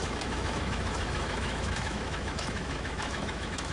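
WWII army jeep's engine idling steadily, a low running hum under a noisy background with a few light clicks.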